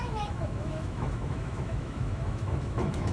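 Bombardier Innovia Monorail 300 train running along its elevated guideway, heard from inside the front of the car: a steady low rumble, with a few light clicks about two and a half seconds in. A voice is heard briefly over it near the start.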